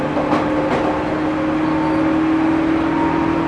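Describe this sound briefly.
JR 205 series electric train running, heard from inside a motor car fitted with MT61 externally-ventilated traction motors: a steady whine of several tones from the motors and gearing over the rumble of the wheels.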